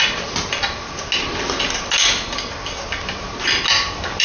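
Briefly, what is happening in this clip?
Metal parts of a 1908 Testophone brass bulb horn clinking and knocking as they are handled and fitted together.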